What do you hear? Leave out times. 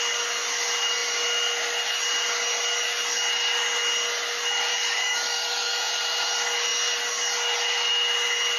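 Hot air brush (one-step dryer brush) blowing steadily: a rush of air over a steady motor whine, with the bristles rubbing as it is drawn through thick natural hair.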